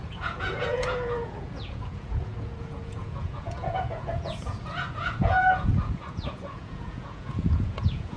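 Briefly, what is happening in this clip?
Chickens calling several times: hens clucking and a rooster crowing.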